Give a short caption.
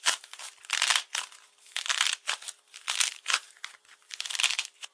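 Hardened coating on soft clay cracking and crinkling as hands squeeze and knead it: bursts of crisp crunching, one squeeze after another.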